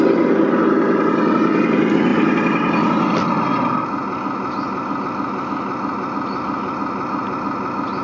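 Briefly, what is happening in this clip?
Tamiya 1/16 Leopard 2A6 radio-controlled tank running, a steady engine-like hum.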